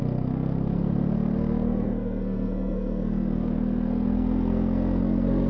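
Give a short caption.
Benelli TRK 702 X's parallel-twin engine under way, its revs climbing and dropping several times as the bike accelerates and eases off through curves.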